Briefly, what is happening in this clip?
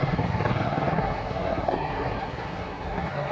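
AH-64 Apache attack helicopter flying past, its rotors beating steadily.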